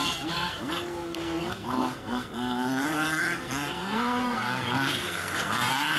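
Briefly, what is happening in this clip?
Two-stroke gas engine of a Losi 5ive 1/5-scale RC car revving up and down over and over as it is driven, its pitch gliding up and falling back in quick runs.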